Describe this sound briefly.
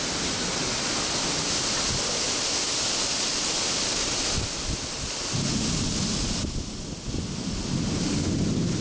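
Thunderstorm: a steady hiss of rain and wind, with thunder rolling in several times.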